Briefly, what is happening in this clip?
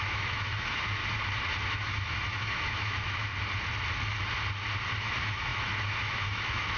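Steady road and engine noise of a vehicle cruising at highway speed, a constant low hum under a hiss with no change in pace.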